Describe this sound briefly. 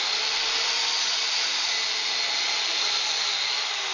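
Twin-blade wall chaser cutting a cable groove into a plaster and masonry wall, with a Henry vacuum drawing the dust through its hose. The motor whines steadily.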